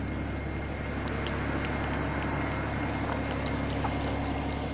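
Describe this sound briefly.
Orange-and-white cat lapping water from a plastic basin: its tongue makes small wet clicks and splashes in the water. A steady low hum runs underneath.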